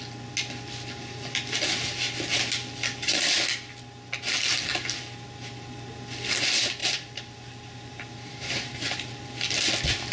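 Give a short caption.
A Doberman nosing and pushing at a cat on a carpet strewn with crumpled paper: soft scuffling and rustling over a faint steady hum.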